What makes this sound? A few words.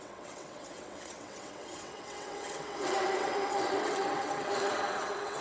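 robot servo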